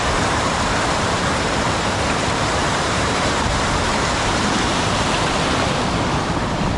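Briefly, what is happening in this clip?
Fast, muddy river rushing over rocks and small stepped cascades: a steady, even hiss of flowing water.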